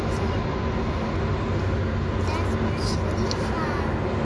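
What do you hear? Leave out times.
Steady low rumble of road and engine noise inside a moving car's cabin, with a few faint clicks.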